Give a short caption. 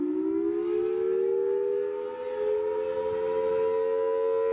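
FS&S Thunderbolt 1000AT rotating-horn tornado siren sounding the Attack signal: a wail whose pitch climbs quickly.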